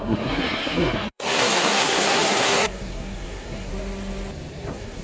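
Floodwater rushing and splashing around a car as it drives through a flooded road, a loud hiss that starts after a brief dropout and cuts off sharply about two and a half seconds in. Then the car's steady low hum, heard from inside the cabin.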